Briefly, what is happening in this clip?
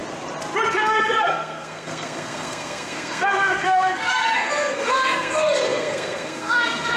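Several voices of players, coaches and spectators shouting and calling across an indoor pool during a water polo game.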